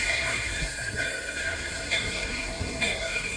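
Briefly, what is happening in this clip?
Shay geared steam locomotive ringing its bell in a steady, repeating rhythm.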